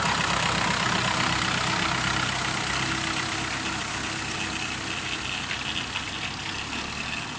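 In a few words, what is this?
tractor engine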